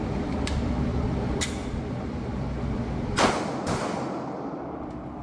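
Two sharp clicks of a magazine being seated in a Bul Armory Axe C pistol, then two pistol shots about half a second apart, the first the loudest, over a steady background hum.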